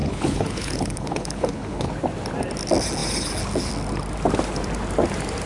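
Water lapping and slapping against a fishing kayak's hull, with irregular light knocks and splashes.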